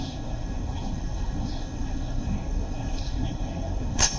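Slingshot shot with an 11 mm steel ball: a sharp snap of the released bands about four seconds in, then a duller hit a fraction of a second later. Birds chirp faintly over a steady low background noise before it.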